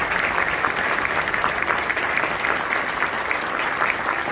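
Audience applauding steadily, many hands clapping at once for a string orchestra taking its bow.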